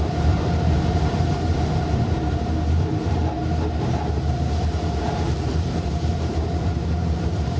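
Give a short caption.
Electric train running, heard from the driver's cab.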